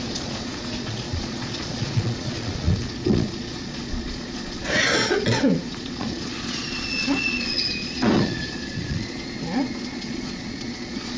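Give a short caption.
Sausages and eggs sizzling in a frying pan.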